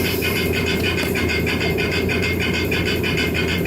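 Steady machine hum with a fast, even flutter of about five pulses a second, and a faint click about a second in.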